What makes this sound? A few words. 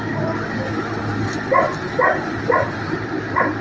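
dog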